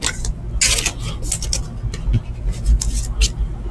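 Trading cards and a clear plastic card holder being handled: faint, scattered clicks and rustles of cardboard and plastic, a handful over a few seconds.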